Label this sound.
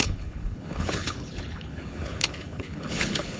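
fishing reel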